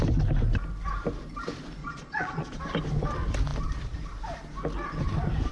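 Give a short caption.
Hunting dogs barking and yelping in short, irregular calls, mixed with snapping brush and footsteps.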